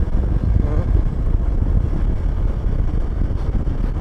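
Steady low rumble of a moving vehicle on the road: engine and road noise.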